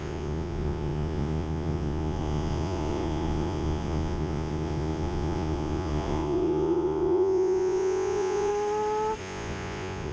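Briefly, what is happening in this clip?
Motorcycle engine running hard on a race track, its pitch rising and falling through the gears, with heavy wind rush over the camera.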